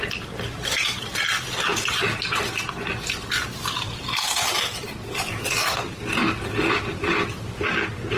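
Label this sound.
dishes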